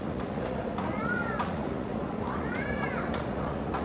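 Two faint high squeals of court shoes on the badminton court mat, each rising and then falling in pitch, about a second and a half apart, with a few faint clicks between them.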